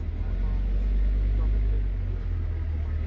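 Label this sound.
tank engine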